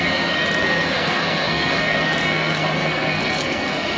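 Jet airliner engines running: a steady rush of noise with a low hum and a thin high whine. The low hum fades about three seconds in.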